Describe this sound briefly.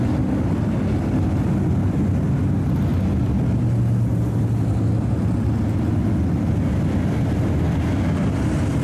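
Vehicle engines running in a steady, even drone whose pitch wanders slightly, with no sudden events.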